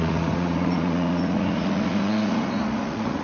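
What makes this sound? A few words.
car engine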